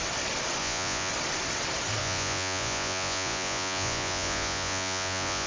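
Steady rain falling, an even, unbroken hiss of rainfall.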